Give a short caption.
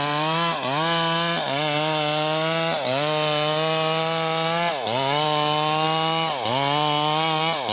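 New West 588 two-stroke chainsaw cutting into a teak trunk at high revs.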